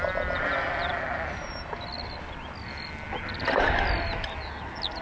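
A long, wavering, bleat-like animal call lasting about two seconds, over small birds chirping. A single sharp knock comes about three and a half seconds in.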